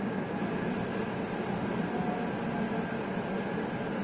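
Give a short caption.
Steady interior noise of an RTD N Line electric commuter rail car: an even hum and rush of equipment and ventilation with a faint steady whine, without wheel clatter.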